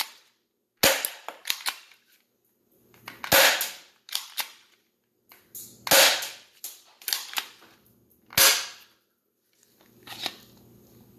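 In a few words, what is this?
airsoft pistol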